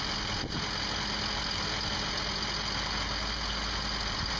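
Fire engine's motor running steadily with a low hum, as it supplies the hose line. A single sharp knock comes a little under a second in.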